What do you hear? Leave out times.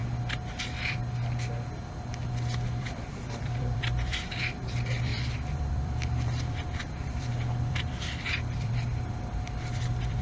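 Crochet hook and yarn working stitches.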